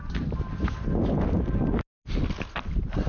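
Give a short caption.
Hiker's footsteps crunching along a dirt and gravel mountain trail, a run of short, irregular steps over a low rumble.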